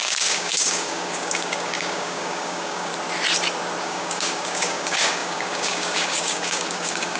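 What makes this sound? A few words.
trading cards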